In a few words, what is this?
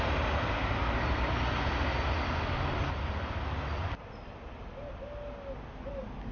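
birds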